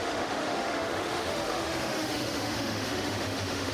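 A pack of dirt-track race cars with GM 602 crate V8 engines running together around the clay oval, a loud, steady wall of engine noise.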